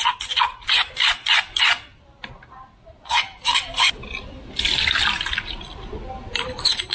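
A spoon scraping pounded chilli, turmeric and ginger spice paste out of a mortar: quick strokes about three a second that stop about two seconds in, three more near the middle, a short hiss about five seconds in, then another run of strokes near the end.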